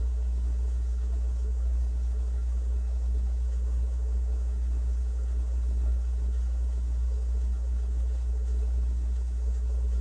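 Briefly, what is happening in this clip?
Steady electrical mains hum, a low buzz with its overtones that holds one pitch throughout with nothing else heard: the sign that the microphone's sound has dropped out, leaving only hum on the audio line.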